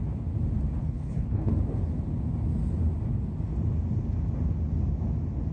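Steady low rumble of an N700-series Nozomi Shinkansen bullet train running at speed, heard from inside the passenger cabin.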